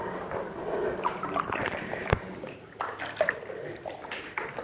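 Water sloshing and dripping in a cenote cave, irregular small splashes and drips, with one sharp tap a little over two seconds in.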